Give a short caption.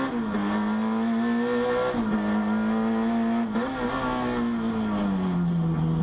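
Alfa Romeo Giulia GTAm Group 5 race car's four-cylinder 2.0-litre engine heard from inside the cockpit, driven flat out on track.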